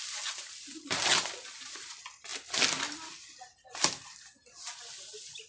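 Digging in soil and weeds with a hand tool: several short rustling, scraping strokes, with a sharp knock about four seconds in.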